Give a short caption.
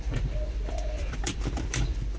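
Scattered, irregular plastic clicks and taps from an LED cabin light bulb being pulled out of a car's dome light fitting, turned around and pushed back in, because it did not light the first way round.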